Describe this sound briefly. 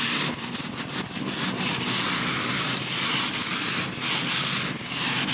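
Hand-held eraser wiping marker off a whiteboard in repeated back-and-forth rubbing strokes.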